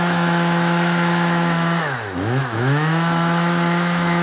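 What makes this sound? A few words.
chainsaw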